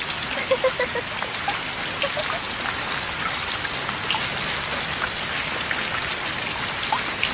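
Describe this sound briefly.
Steady rain falling: an even hiss of rain with scattered individual drops ticking throughout.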